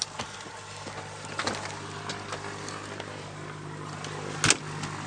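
Camera being handled and rubbing against fabric, with a few knocks and one sharp knock about three-quarters of the way through, over a steady low engine hum.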